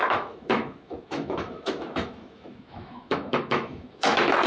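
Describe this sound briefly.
Table football game in play: quick, irregular knocks and clacks as the ball is struck by the rod figures and bounces off the table walls.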